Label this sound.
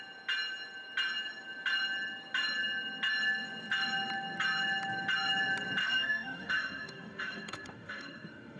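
train bell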